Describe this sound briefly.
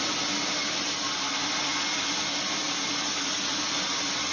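Band sawmill running steadily, its blade cutting lengthwise through a teak log: a steady hum under a loud, even hiss.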